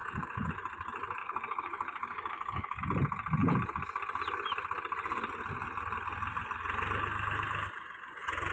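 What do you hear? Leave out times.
Swaraj 744 tractor's three-cylinder diesel engine running under load as it pulls a mounted reversible plough through dry soil, heard at some distance and varying in loudness.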